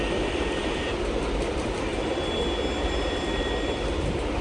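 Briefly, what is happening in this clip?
A steady background noise, a hum with a low rumble beneath it, with no speech.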